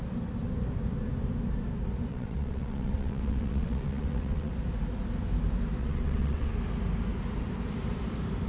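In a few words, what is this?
street vent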